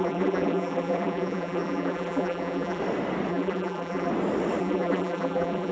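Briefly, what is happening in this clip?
A-10 Thunderbolt II's twin General Electric TF34 turbofans: a steady jet rush as the aircraft comes in on approach with its gear down.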